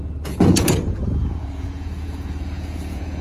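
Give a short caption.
Scrap metal, a metal frame and lengths of metal tubing, clanking and scraping in bursts as it is handled and loaded into a trailer.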